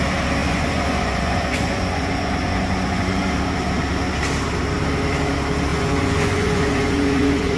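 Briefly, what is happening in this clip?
Ready-mix concrete truck's engine running steadily.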